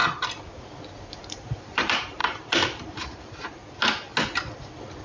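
Light, irregular clicks and taps of a screwdriver and fingers on the plastic base of a laptop being taken apart, about seven in all with pauses between them.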